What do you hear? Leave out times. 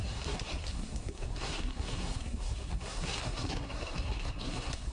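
Mountain bike descending a rocky dirt trail at speed: heavy wind rumble on the microphone, with tyres crunching over gravel and sharp knocks and rattles from the bike as it hits stones.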